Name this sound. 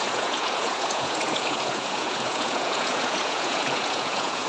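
river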